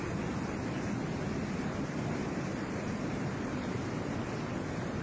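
Loud, steady rushing of a torrent of muddy floodwater pouring down a street in heavy rain.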